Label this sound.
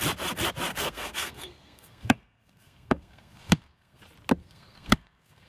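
saw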